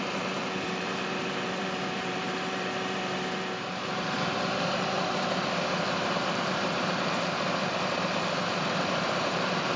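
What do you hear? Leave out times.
Diesel engine of a fire-brigade turntable-ladder truck running steadily at a raised idle while the ladder is worked.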